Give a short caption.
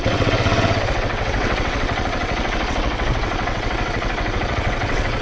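KTM 690 Enduro R's single-cylinder engine running steadily at low revs.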